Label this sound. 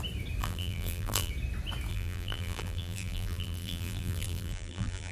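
bird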